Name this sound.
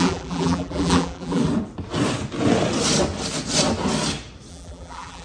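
fingernails on drywall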